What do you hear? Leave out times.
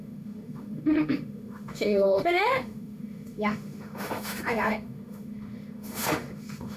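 A candy package being picked and pulled open by hand: quiet rustling, small crinkles and clicks.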